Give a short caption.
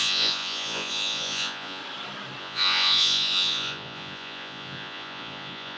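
Hydraulic interlocking brick press running, its pump giving a steady low hum. Over it come two loud hissing, squealing surges.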